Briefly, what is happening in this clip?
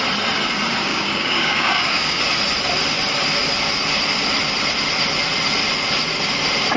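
Large vertical band saw ripping a pine plank, the blade cutting through the wood with a steady hiss.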